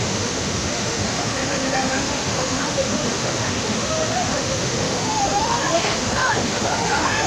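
Waterfall pouring down onto a crowd of bathers: a loud, steady rush of falling water. Many voices of the crowd chatter and shout over it, more clearly in the last two seconds.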